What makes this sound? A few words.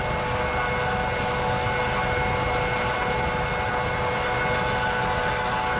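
engine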